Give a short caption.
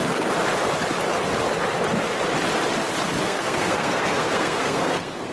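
Spouter Geyser erupting: water splashing and surging out of its boiling pool in a steady rushing noise, with wind on the microphone.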